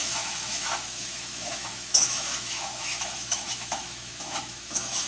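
A utensil stirring and scraping saluyot leaves in a pot on the stove, in short irregular strokes over a steady frying sizzle. The sharpest scrape comes about two seconds in.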